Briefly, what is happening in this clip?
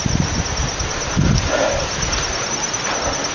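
Insects trilling steadily in the grass, a fast pulsing high note.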